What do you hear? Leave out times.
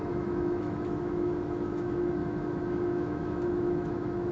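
Von Roll Mk III monorail train running, heard from inside the car: a steady electric whine over rumbling running noise.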